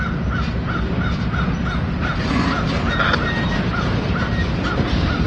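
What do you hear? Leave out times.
Loaded ballast hopper cars of a rock train rolling past, with steady wheel rumble.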